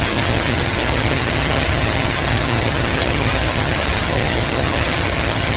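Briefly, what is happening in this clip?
Light rain falling steadily on forest foliage, an even hiss with a low rumble underneath.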